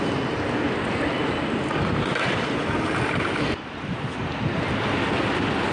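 Steady rumble of trains moving on station tracks. It drops briefly about three and a half seconds in, and a sharp clack comes about two seconds in, with a couple more near the end.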